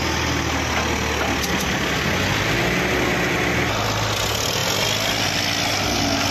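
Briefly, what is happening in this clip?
Diesel tractor engines of a New Holland 3600 and a Farmtrac 60 running under load, hauling a paddy-laden trolley bogged in a soft field.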